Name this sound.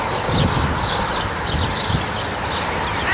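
crow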